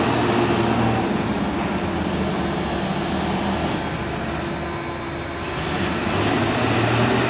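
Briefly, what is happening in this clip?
Large diesel tractors working a silage clamp, driving up and back down the heap to spread and pack chopped forage.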